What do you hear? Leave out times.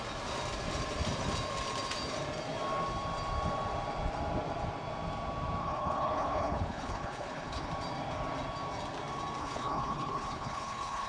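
WORX corded electric leaf blower-vacuum running at full speed, a steady motor whine over the rush of air, vacuuming up fallen maple seeds.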